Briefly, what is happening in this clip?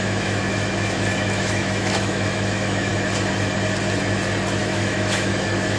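Steady mechanical hum from running machinery, with a few faint clicks as a long knife slides along a flatfish's bones while it is being filleted.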